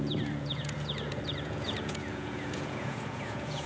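Birds chirping: short, quickly falling chirps, two or three a second, over a steady low hum.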